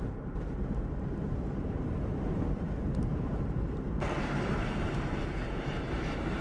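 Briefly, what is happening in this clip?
Steady low rumble of road and wind noise from a vehicle driving on a snowy interstate in blowing snow.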